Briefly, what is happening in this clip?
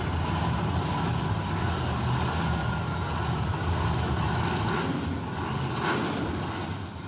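Monster truck engine running in an arena.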